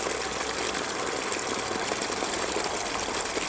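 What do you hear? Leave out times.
A thin stream of water pouring from an opening in a rock wall down a mossy channel and splashing into a pool, a steady, unbroken trickle.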